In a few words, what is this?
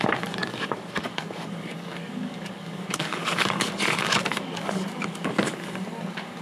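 paper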